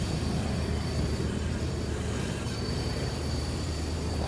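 A steady low mechanical rumble with a thin, high-pitched whine held over it, even in level throughout.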